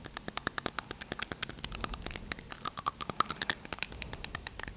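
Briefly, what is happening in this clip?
Long fingernails tapping and scratching on front teeth, picked up close to a wired earphone microphone.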